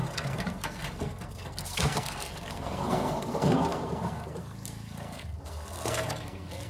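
Soaked rice and water being poured into a perforated metal colander, splashing and trickling through the holes, loudest a little past halfway. Near the end a metal scoop pours more rice and water over it.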